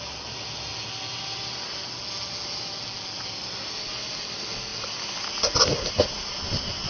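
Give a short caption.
Flir Black Hornet PRS nano helicopter drone hovering, its tiny rotor giving a steady, high-pitched hiss-like whir.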